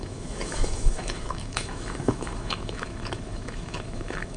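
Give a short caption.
Close-miked chewing of soft cathedral window gelatin cubes.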